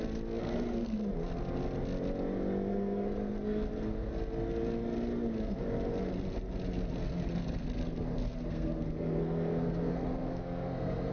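Honda CRX's four-cylinder engine heard from inside the cabin, accelerating hard with its pitch rising, dropping at upshifts about one and a half seconds in and again about five and a half seconds in. It then holds a steadier high pitch at around 130 km/h, over road and wind noise.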